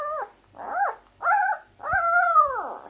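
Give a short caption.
Twelve-day-old Great Dane puppies whining and squealing in a long series of short, high calls, many of them falling in pitch.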